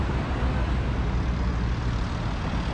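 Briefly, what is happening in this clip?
Steady road traffic from cars and motorcycles passing on a busy road, with faint voices mixed in.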